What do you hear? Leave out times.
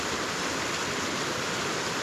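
Fast-flowing mountain river rushing, a loud, steady wash of moving water with no breaks.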